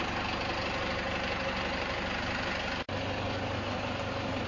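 Steady mechanical running noise like an idling engine, with faint steady tones. It drops out for an instant about three seconds in, then continues with a steady low hum.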